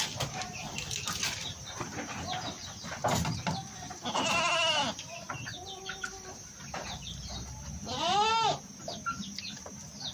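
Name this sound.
goat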